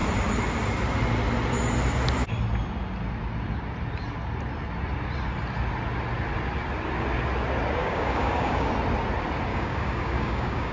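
Queensland Rail electric multiple-unit train pulling away, its motors and wheels humming on the track; the sound cuts off abruptly about two seconds in. After that a steady low rumble of a distant approaching train, growing a little louder in the second half.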